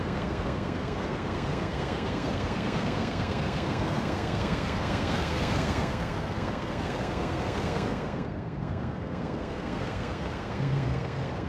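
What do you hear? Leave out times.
Wind rushing over the microphone of a moving KTM Duke motorcycle, with road and engine noise underneath.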